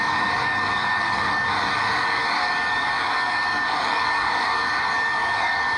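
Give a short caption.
Handheld hair dryer blowing steadily on a freshly bathed dog's thick wet coat: an even rush of air with a steady high-pitched whine.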